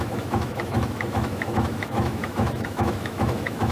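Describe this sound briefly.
Combined flexo printing and automatic punching machine running at speed.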